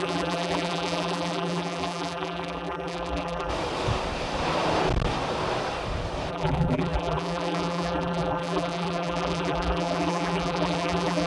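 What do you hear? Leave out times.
Jet engines of an Airbus A320-family airliner running steadily at low power as it turns and lines up on the runway, a constant whine over a rumble.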